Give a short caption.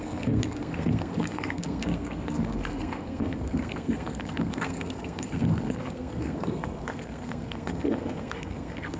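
A cat eating dry kibble: irregular crunches and clicks of chewing.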